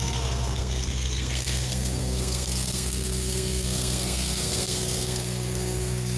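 A steady hiss over a low, steady machine-like hum made of a few constant tones.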